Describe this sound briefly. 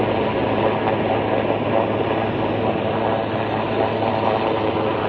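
Helicopter hovering, its rotor and engine giving a steady, unbroken drone.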